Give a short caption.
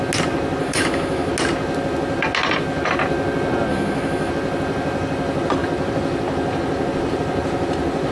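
Hammer blows on a punch against the pulley of a seized 1969 Cadillac Eldorado air-conditioning compressor held in a vise.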